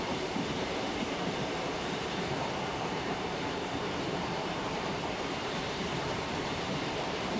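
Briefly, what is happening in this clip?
A passenger train running along the track, heard from the vestibule beside an open carriage door: a loud, steady noise of the train moving.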